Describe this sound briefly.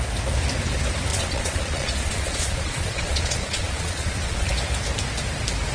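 Heavy rain pouring down, a dense steady hiss with many sharp drop strikes close by, over a steady low rumble of gusting wind.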